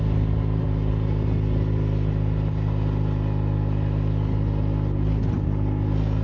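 Kubota's engine running at a steady speed while driving along a dirt track, with tyre and wind noise over it.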